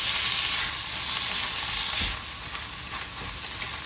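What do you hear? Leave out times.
Scrambled egg and sliced pork sizzling in a nonstick wok as a silicone spatula stirs and scrapes them, with frequent short scraping clicks over a steady hiss.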